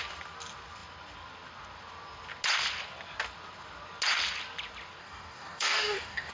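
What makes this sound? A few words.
pistol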